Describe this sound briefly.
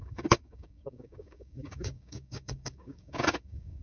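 Irregular sharp clinks and taps of metal on a steel sheet being worked by hand.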